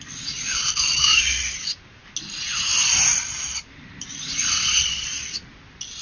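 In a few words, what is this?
knife sharpening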